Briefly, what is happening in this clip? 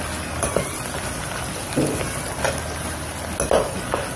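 Shallots, garlic, ginger and herbs sizzling in hot coconut oil in a wok, with a steady frying hiss.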